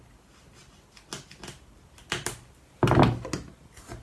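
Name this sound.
tape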